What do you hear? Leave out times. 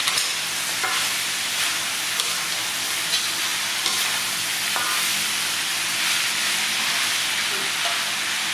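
Pork ribs, lemongrass and chillies sizzling loudly in a hot wok while a spatula stirs and tosses them, with scattered clicks and scrapes of the spatula against the pan.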